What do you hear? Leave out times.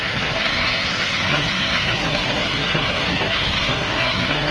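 Steady, loud din of sawmill machinery running together: the Wood-Mizer band sawmill and a board edger, a low steady hum under dense mechanical noise.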